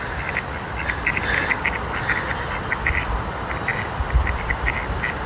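Mallards calling faintly: an irregular run of short calls, several a second.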